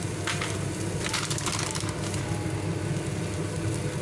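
Egg, diced ham and mushrooms sizzling in a non-stick frying pan, with a few short crackles about half a second and one and a half to two seconds in.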